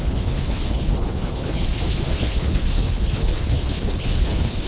Galeliai, Lithuania, dried grass
very strong wind. microphones hidden in the dried grass.
Utenos rajono savivaldybė, Utenos apskritis, Lietuva, 28 December, 16:30